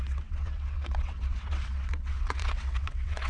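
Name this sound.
handling noise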